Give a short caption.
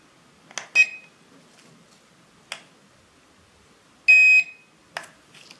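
SJRC S20W drone transmitter beeping as its buttons are pressed: a sharp button click.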